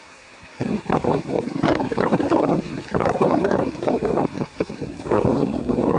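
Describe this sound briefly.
Wind buffeting the phone's microphone in gusts.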